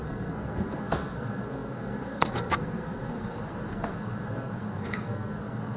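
Light clicks and knocks of a wall-mounted cabinet door being handled and shut over a steady low room hum. The loudest is a quick run of three sharp clicks about two and a half seconds in, with fainter ticks after.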